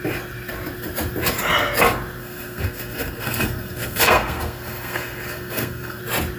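Rubbing and scraping as a ceramic fire blanket and new baffle are worked up into the top of a wood stove's firebox, with a few knocks against the stove; the loudest knock comes about four seconds in.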